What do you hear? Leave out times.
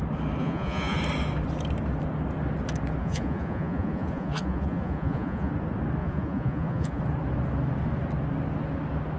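A boat motor running with a steady low hum under a constant broad rush of noise.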